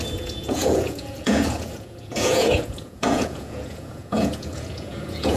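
A spoon stirring and scraping through thick curry gravy in a nonstick pan, in a series of short, irregular scraping strokes as cream is mixed in.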